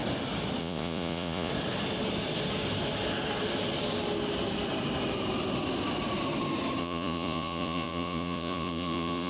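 Oslo Metro MX3000 electric train pulling into an underground platform: wheel and rail rumble, with a motor whine that falls in pitch as the train brakes. The whine then settles into a steady set of tones as the train slows to a stop.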